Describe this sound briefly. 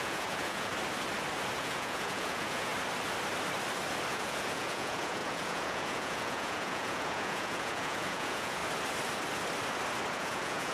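Steady rushing wind noise on the microphone of a camera mounted on a moving motorcycle, with no clear engine note.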